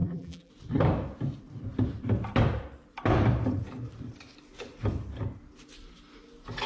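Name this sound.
turbocharger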